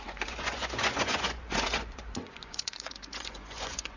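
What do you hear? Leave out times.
Plastic snack packets and chocolate-bar wrappers crinkling as they are handled and loaded into a vending machine's spiral coils.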